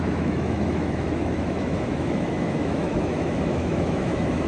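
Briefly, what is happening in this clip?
Diesel engine of a Caterpillar PM-102K cold planer running steadily, a continuous mechanical drone.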